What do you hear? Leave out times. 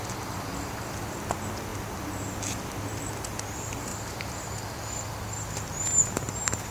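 A flock of small songbirds chirping: many short, high chirps keep overlapping, with a couple of louder ones now and then.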